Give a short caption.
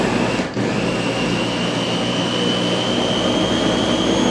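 Small countertop blender blitzing fruit.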